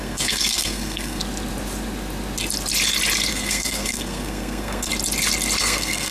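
Water poured from a plastic measuring jug into a rice cooker's inner pot over rice and vegetables, in three pours: a short one, then two longer ones. It is being topped up to the 2-cup water line before cooking.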